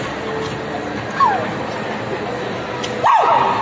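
Two short high yelping cries with falling pitch over a steady background hubbub: a faint one about one and a half seconds in, and a louder one a little after three seconds.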